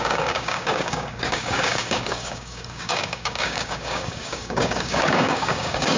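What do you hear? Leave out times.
Plastic fairing parts of a BMW R1250RT, the knee cover and radiator discharge duct, being pushed and worked by hand: scattered plastic clicks and knocks with faint rubbing, as a hidden tab is pressed home into its slot.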